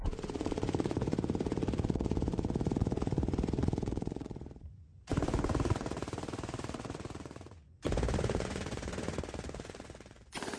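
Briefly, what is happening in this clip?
MG-42 machine gun (7.92 mm Mauser) firing long full-auto bursts at about 1,500 rounds a minute, the shots so fast they run together into one continuous sound. Four bursts in a row, each cutting in abruptly.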